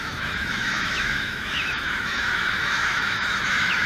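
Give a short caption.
A large flock of crows cawing continuously, many calls overlapping into a steady din.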